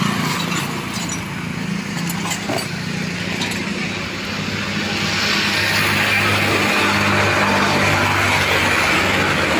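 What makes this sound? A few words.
engine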